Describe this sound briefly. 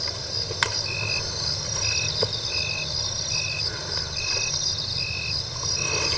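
Night ambience of crickets and other insects.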